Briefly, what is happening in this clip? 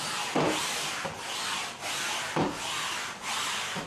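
A flooring wiper's cloth pad rubbed over a wall and ceiling.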